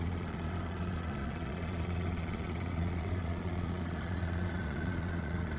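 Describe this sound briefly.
Chevrolet S10's 2.2-litre four-cylinder engine idling steadily with the hood open, a low, even hum.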